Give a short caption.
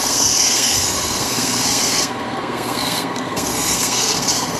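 Wood lathe running with a steady hum while the spinning workpiece is worked in short, repeated passes, each bringing a hissing scrape in and out.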